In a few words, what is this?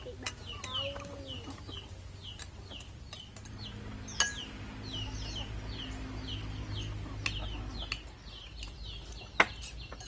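chicks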